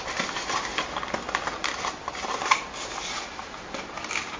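Cardboard gift box being closed by hand: flaps scraping and rustling as they are folded and tucked into slits, with small scattered clicks and a sharper click near the end.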